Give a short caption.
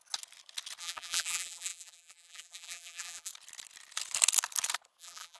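Plastic and cardboard toy packaging being torn open and crinkled as a doll is taken out of its box: two long spells of dense crackling rustle, with scattered small clicks and crinkles between them.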